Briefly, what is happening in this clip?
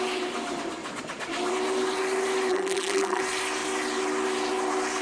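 Norfolk & Western 611's steam whistle sounding a chord in about five long blasts with short breaks, the last two almost run together, over the running noise of the locomotive at speed.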